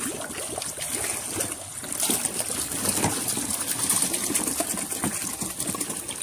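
Water trickling and lapping in a kawa, the large iron cauldron used as a hot bath, its surface stirred by a hand, in a dense run of small irregular splashes.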